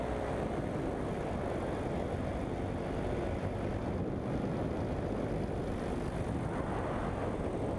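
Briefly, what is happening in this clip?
Paramotor engine and propeller running steadily in flight under a rush of wind noise.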